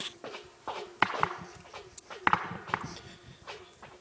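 Footsteps echoing through a culvert pipe, about two a second, each step followed by a short ringing echo that falls in pitch.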